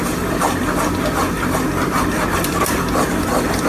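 Wooden spoon stirring a thick cheese sauce in a pot: soft scraping strokes repeating about twice a second over a steady low hum, with one sharp click about three seconds in.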